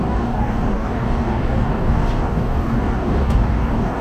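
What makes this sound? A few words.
background noise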